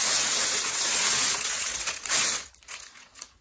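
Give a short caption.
Clear plastic bag crinkling loudly close to the microphone as it is torn open and a cloth outfit is pulled out.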